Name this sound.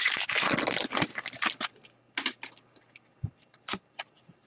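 card pack wrapper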